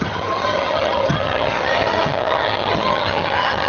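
Arena crowd chatter with a basketball bouncing on the hardwood court several times at uneven intervals.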